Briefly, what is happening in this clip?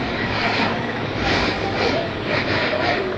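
Outdoor street ambience: a steady low hum with faint voices in the background.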